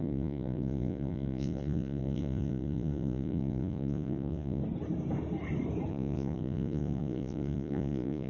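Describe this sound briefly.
Boeing 737 jet engines at takeoff thrust, heard inside the cabin as a loud, steady low rumble and roar through liftoff and the initial climb.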